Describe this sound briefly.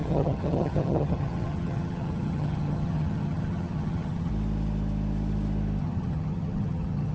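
A vehicle's engine running steadily as it drives slowly.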